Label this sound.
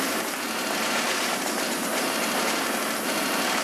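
machine gun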